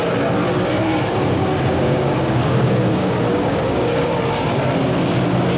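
Engines of a pack of dirt late model race cars running hard around a dirt oval, a loud, steady overlapping drone whose pitches waver up and down as the cars pass.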